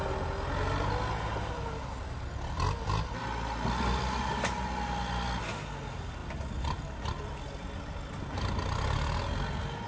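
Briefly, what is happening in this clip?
Diesel tractor engine working under load as it pushes an uprooted tree stump through soil, with a steady high whine over the engine and a few sharp knocks now and then.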